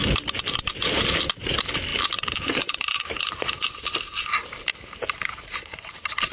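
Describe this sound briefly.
Mountain bike riding down a dirt singletrack, heard from a camera on the rider: steady rumble of tyres and wind with frequent clatter and knocks from the bike over the rough trail.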